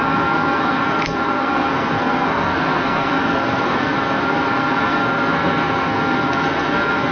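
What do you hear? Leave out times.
Axelson lathe running steadily with a 5C lever collet closer on the spindle: an even mechanical hum with a few fixed whining tones.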